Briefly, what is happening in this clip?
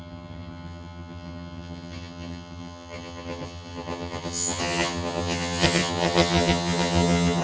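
New York City Subway train arriving.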